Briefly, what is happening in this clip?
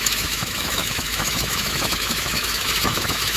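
Wright Whirlwind R-760-8 seven-cylinder radial engine of a 1929 Taperwing WACO biplane idling steadily, turning a 99-inch Hamilton Standard propeller, on its first run after a complete restoration.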